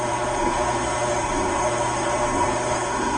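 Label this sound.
electrical hum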